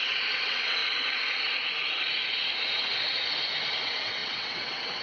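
O gauge model diesel train, a Class 42 Warship hauling Mk1 coaches, running past on garden track: a steady high-pitched whine and hiss that eases off slightly near the end as it passes.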